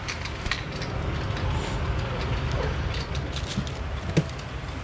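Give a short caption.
Steady low rumble of air and handling noise on a camera microphone that is moved about close to the body, with scattered light clicks and small knocks.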